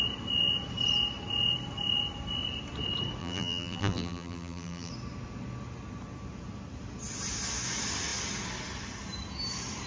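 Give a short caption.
Sydney Trains double-deck electric train departing.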